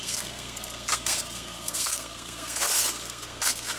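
A 1995 Mitsubishi Eclipse's engine idling with a steady low hum, under five or so sharp clicks and knocks, the loudest a little after a second in and near the three-second mark.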